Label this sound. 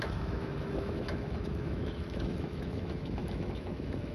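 wind noise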